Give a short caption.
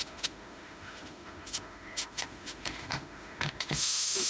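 Watermelon deep frying in hot oil: a run of light clicks and taps.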